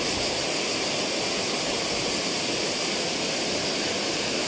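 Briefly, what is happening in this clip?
Steady rush of water pouring over a river weir's spillway.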